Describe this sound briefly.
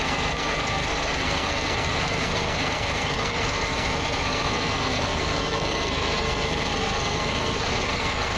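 Stationary engine running steadily, turning flat belts, pulleys and a line shaft in a small oil mill: an even, continuous mechanical clatter.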